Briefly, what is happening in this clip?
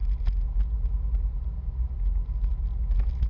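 Steady low rumble of a 2011 Jeep Wrangler Rubicon driving on a paved road, engine and road noise heard from inside the vehicle.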